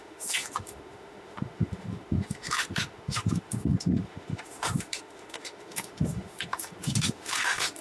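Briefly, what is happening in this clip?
Stiff clear plastic clamshell packaging being pried and torn open by hand: irregular crackles, snaps and crinkles of the plastic.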